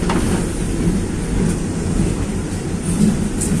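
Steady low running rumble of a moving electric commuter train, heard from inside the car, with a faint brief high squeak about a third of a second in.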